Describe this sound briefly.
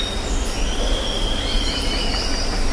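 Forest ambience of several birds calling over a steady high hiss.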